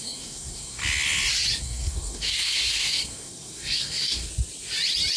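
Bull-headed shrike (mother bird) giving harsh, rasping scolding calls, two long ones of about half a second each, with short sharp chirps between them: an alarm call defending her nestlings. The sound cuts off suddenly near the end.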